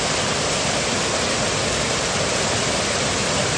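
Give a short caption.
Rocky forest stream rushing over boulders and stones in small cascades.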